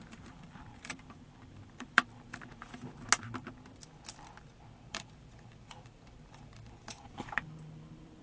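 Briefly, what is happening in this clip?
Scattered small clicks and taps of plastic and metal parts being fitted into a laptop chassis, with a small screwdriver turning screws.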